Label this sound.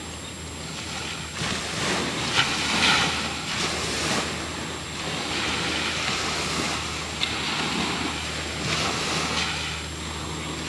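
ocean waves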